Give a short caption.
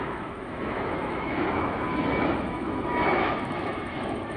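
Airbus A319 jet airliner on final approach with its landing gear down, the engines' noise growing steadily louder as it nears, with a high whine that drifts slightly in pitch.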